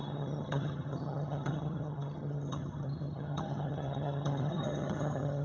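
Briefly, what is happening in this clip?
A basketball being dribbled on a gym floor during play, with repeated sharp bounces and short high sneaker squeaks, echoing in the hall over spectators' chatter. A steady low hum runs underneath.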